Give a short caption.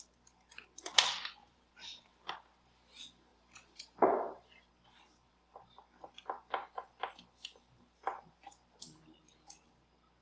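Irregular tabletop handling noises.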